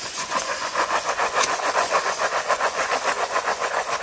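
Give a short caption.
A berry-picking scoop raking through wild blueberry bushes.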